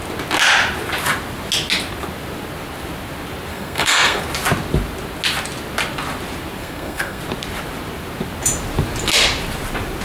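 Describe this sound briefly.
Flintknapping: a stone arrowhead being worked with a knapping tool, giving sharp clicking strikes at irregular intervals, four louder cracks among many lighter taps.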